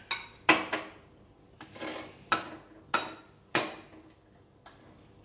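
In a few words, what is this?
ladle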